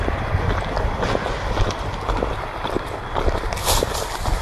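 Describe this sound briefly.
Footsteps of a person walking, with a steady low rumble of wind and handling on a handheld camera's microphone.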